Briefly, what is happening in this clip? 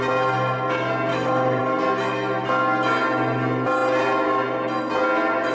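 Several church bells in a bell tower ringing together in a full peal.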